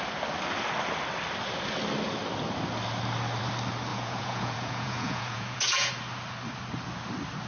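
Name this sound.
air rifle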